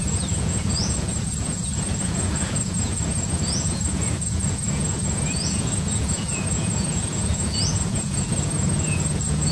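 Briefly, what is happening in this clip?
A high, steady insect trill, like a cricket's, runs throughout.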